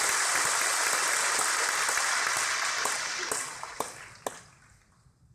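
Large seated audience applauding, then dying away over a few seconds into a few scattered claps.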